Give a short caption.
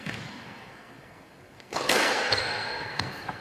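Squash rally.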